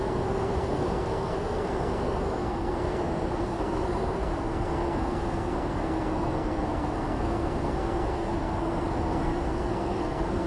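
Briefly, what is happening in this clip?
Yamaha YZF-R6S sport bike's inline-four engine running at a steady cruising pace.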